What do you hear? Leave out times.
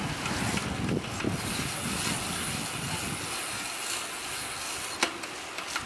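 A bicycle being pedalled while it makes an abnormal noise that the rider cannot explain, over wind and road noise.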